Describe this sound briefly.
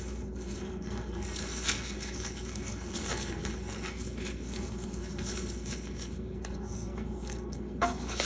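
Soft handling of paper, flower petals and leaves over a faint steady hum.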